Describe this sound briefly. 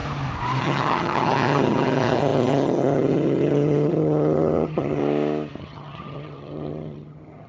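Renault Clio rally car's engine pulling hard out of a hairpin.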